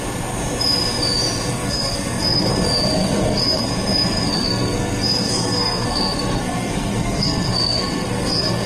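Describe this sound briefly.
Horizontal hydraulic milling machine running.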